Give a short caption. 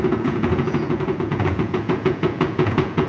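Street percussion playing a fast, even rhythm of sharp strikes over a dense drum-like rumble.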